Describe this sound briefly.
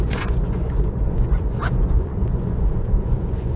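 Steady low rumble of road and engine noise inside a moving car's cabin.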